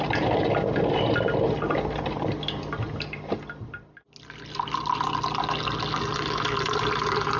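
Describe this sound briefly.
Drip coffee maker brewing, hot water hissing and gurgling as coffee drips into the glass carafe.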